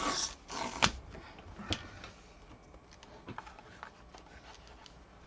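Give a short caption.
A stiff white cardboard photo mailer being handled and opened on a desk.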